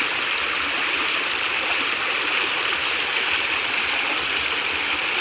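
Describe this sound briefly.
Creek water rushing and splashing steadily through a narrow gap in a log-and-stick dam into a fishing net.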